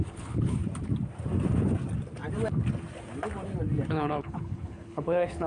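Irregular knocks, thumps and rustling as men haul a fishing net and its ropes aboard a small boat, with wind buffeting the microphone. Men's voices call out near the end.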